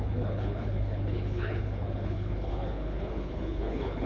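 Radio-controlled model tractor running with a steady low drone as it works through sand, under the chatter of people close by.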